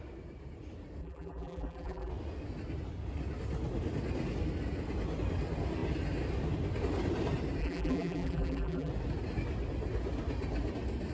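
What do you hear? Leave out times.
Freight train cars (boxcars and hoppers) rolling past on the rails: a steady rumble with wheel clatter and a few sharper clanks.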